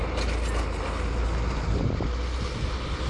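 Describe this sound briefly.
Low, steady rumble of a dump truck's engine as it drives off over a gravel quarry road.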